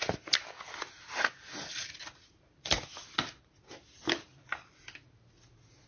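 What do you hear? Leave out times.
Kraft paper zip-top pouch rustling and crinkling as it is pulled open and handled.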